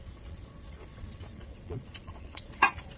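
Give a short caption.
A few faint, short clicks of a spoon against a metal bowl as cooked chicken is pulled apart.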